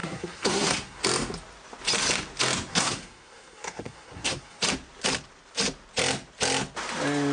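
Ratchet wrench driving a seat-mounting bolt: a series of short clicking strokes, spaced out at first and then coming quicker, about a dozen in all.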